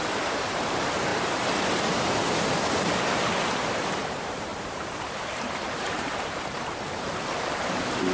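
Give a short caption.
Sea waves washing onto a shore.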